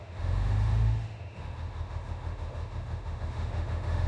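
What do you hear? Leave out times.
Heavy tracked recovery vehicle's engine running under load while its crane boom holds up a tank track unit.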